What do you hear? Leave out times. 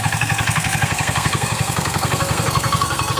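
Field Marshal 5 hp single-cylinder diesel engine of a homemade walk-behind mini tractor running steadily under load as it pulls a furrowing plough through soil.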